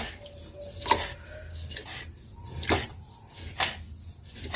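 Spoonfuls of salt being added to a large metal pot of water, with a short, sharp click about once a second as each spoonful goes in, about five in all.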